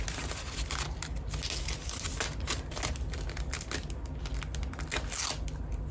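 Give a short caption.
Clear plastic sleeve and paper cards rustling and crinkling as they are handled, slid into the sleeve and pressed flat, in irregular crackles with a few sharper ones.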